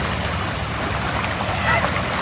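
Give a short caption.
Shallow, fast river water rushing over a rocky riffle, with splashing from legs wading through the current.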